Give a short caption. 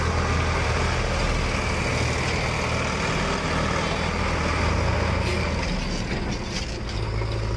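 Diesel engines of a Sonalika DI 50 tractor and a JCB 3DX backhoe loader running steadily. The tractor's engine is working under load as it pulls a trolley heaped with earth.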